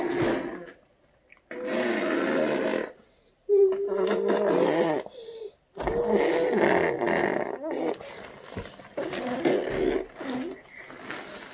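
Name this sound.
toddler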